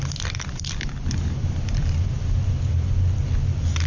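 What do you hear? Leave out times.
Short hissing bursts of an aerosol spray-paint can, many of them at irregular intervals, over a steady low rumble of wind buffeting the action camera's microphone.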